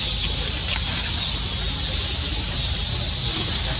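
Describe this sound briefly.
Steady high-pitched insect chorus, a continuous shrill hiss, with a few faint clicks.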